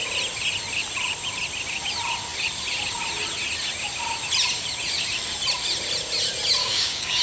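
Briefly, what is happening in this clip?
Birds chirping and calling by a lake.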